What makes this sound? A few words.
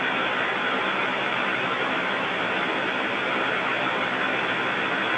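radio static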